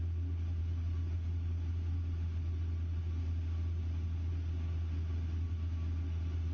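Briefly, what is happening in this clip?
Van's RV-4 light aircraft's piston engine and propeller running steadily in flight, heard inside the cockpit as a loud, even, deep drone.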